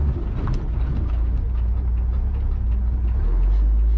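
Heavy diesel truck engines running hard under load as a 5-ton military truck and a diesel monster truck pull against each other, a loud low steady sound that turns rougher for about three seconds and then settles back.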